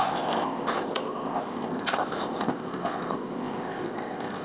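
Potting mix crumbled between fingers and sprinkled into the cells of a plastic seedling tray: a faint rustle of falling mix with a few soft crunches.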